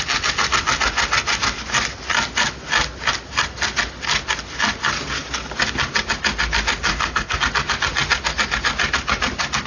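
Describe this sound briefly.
A three-needle felting tool stabbing repeatedly through wool into a foam pad.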